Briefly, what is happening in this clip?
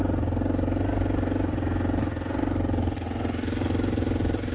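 Engine of a small off-road vehicle running at a steady speed while driving across rough ground.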